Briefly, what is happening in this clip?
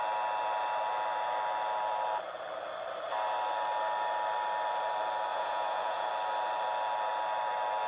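EAS two-tone attention signal, a steady dual tone, played through a hand-crank emergency radio's speaker with FM static hiss underneath.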